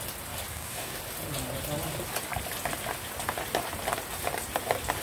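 Steady rain hiss with water splashing into a stainless steel kettle at first. From about halfway on comes a run of quick scraping clicks as the inside of the kettle is scrubbed by hand.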